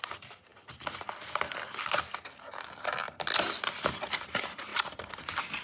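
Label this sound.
cellophane wrapper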